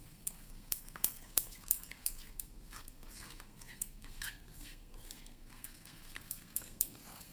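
A spoon mixing a thick, oily mustard-seed spice paste in a metal bowl: light clicks of the spoon against the bowl at irregular intervals, a few each second.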